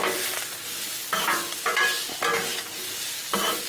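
A metal spatula scraping and clanking across the steel top of a Blackstone griddle, in irregular strokes, as it stirs sliced bell peppers and onions. Under the strokes the vegetables sizzle as they fry in oil.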